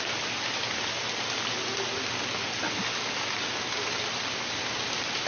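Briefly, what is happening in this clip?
Steady rain falling in forest: an even hiss with scattered faint drip ticks.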